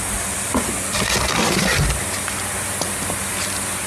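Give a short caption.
Handling sounds of the cardboard box holding the new replacement starter.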